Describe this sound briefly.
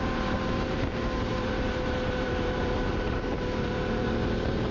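BMW F 850 GS Adventure's parallel-twin engine running under way, its pitch drifting slowly down and up, with heavy wind noise on the microphone.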